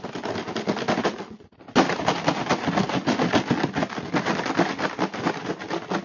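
A bicycle chain rattling inside a capped bottle with a little extraction petrol, shaken hard to wash the chain clean. A fast, dense rattle, with a short break about one and a half seconds in.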